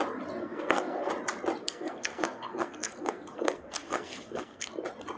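Close-up mouth sounds of someone biting into a large green chili pepper and chewing it. A sharp bite comes at the very start, then steady crunchy chewing clicks, about three a second.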